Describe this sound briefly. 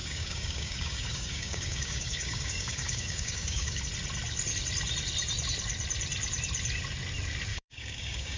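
Outdoor garden ambience.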